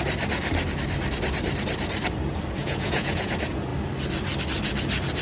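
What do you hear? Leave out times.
Sponge nail buffer rubbed quickly back and forth across a natural fingernail, a fast, even scratchy rubbing with a few short breaks, as the nail surface is roughened in preparation for gel.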